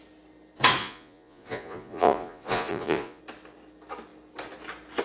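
Parts being handled and fitted on a riding mower's engine during reassembly: a sharp knock about half a second in, then a cluster of clicks and clunks, and a few lighter taps near the end.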